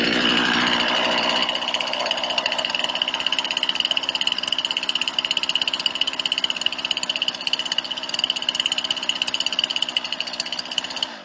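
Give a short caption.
Stihl MS-261C two-stroke M-Tronic chainsaw running just after starting.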